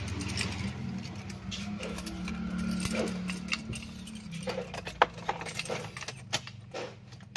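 Car keys jangling and clicking as the key goes into a Toyota Avanza's ignition and is turned to ON, with two sharp clicks about four and a half and seven seconds in. A steady low hum runs underneath.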